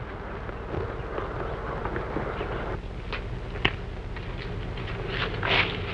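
Steady hiss and low hum of an old film soundtrack, with a few light footsteps or knocks about halfway through and a brief rustle near the end as someone moves among shrubs beside a house.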